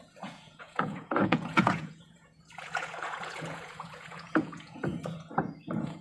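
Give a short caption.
Water splashing and dripping as a wet nylon gill net is pulled and spread out from a small wooden boat, with a few sharp knocks against the hull.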